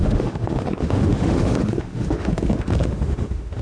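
Fabric rustling and rubbing close to the microphone, with scattered small clicks and scrapes, as a cotton shroud sheet is folded over and smoothed down.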